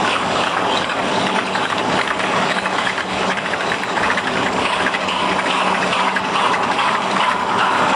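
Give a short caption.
Four-head spiral steel-wire scourer making machine running at speed: a steady, dense mechanical clatter of rapid clicks, with a faint steady low hum under it.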